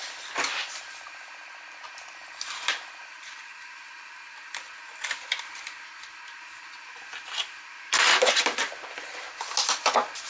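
Pieces of cardstock being handled and set down on a tabletop: scattered light taps and paper rustles, with louder rustling about eight seconds in.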